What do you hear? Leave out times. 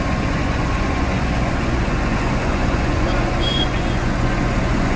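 VST Shakti MT 932 30 hp mini tractor's diesel engine running steadily at low speed as the tractor creeps forward.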